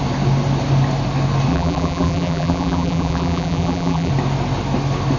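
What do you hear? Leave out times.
Front-loading washing machine running on a coloured cottons 40° wash: a steady low hum with a constant hiss over it.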